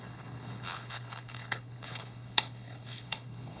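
Stickers being peeled back up off a paper planner page: soft paper and sticker rustling with a few sharp ticks, the loudest about two and a half seconds in, over a steady low hum.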